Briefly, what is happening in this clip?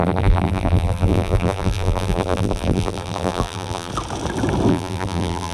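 Shallow stream water flowing and splashing over rocks.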